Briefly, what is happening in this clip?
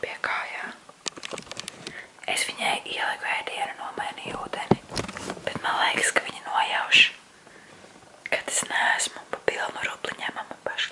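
A woman whispering in short phrases with brief pauses, close to the microphone.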